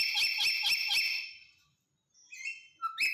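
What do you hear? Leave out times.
Black-capped lory screeching.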